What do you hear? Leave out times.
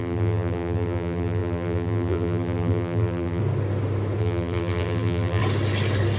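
Water poured from a glass jug into a metal cooking pot, over a steady low electrical hum. A few sharp knocks of a wooden spoon against the pot are heard along the way.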